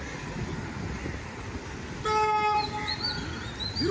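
A drawn-out shouted drill command, one long held call that starts about two seconds in, over low outdoor background noise.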